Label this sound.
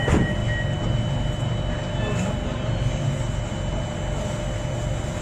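train doors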